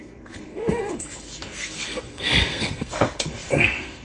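Belgian Malinois whining, one short whimper that rises and falls in pitch about a second in, with a few short noisy bursts from the dog later on.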